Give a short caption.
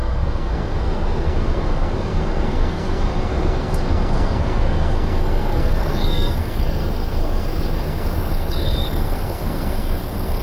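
Pickup truck driving on a gravel road.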